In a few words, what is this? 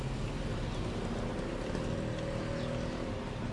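vehicle engine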